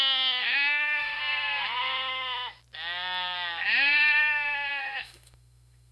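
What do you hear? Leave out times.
A flock of sheep bleating, several long calls overlapping at once, in three stretches separated by short pauses.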